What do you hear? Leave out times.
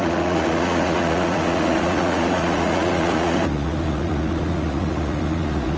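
Fire engine's diesel engine and pump running steadily to supply charged hose lines: a constant droning hum with one steady tone.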